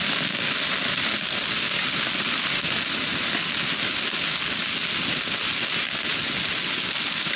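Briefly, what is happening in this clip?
Food sizzling in olive oil on a metal grill grate over a wood campfire: a steady hiss with scattered sharp pops.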